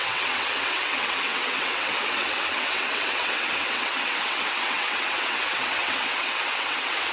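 Heavy rain pouring steadily onto a flat concrete rooftop covered in standing water.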